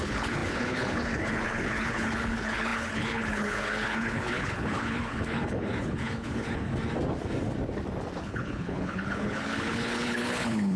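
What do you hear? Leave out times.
Subaru BRZ's flat-four held high in the revs while it spins donuts, with tyres squealing.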